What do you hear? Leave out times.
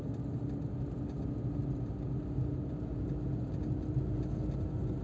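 Car driving on the road: steady engine and tyre noise, the engine's tone rising slowly as the car gathers speed.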